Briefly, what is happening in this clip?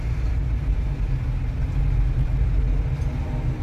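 A car being driven.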